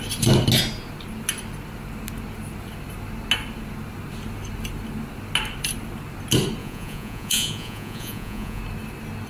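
Scattered small clicks and knocks of hands handling a plastic wire connector and an aluminium-channel IR sensor strip, the loudest about half a second in and a quick few near the end, over a low steady hum.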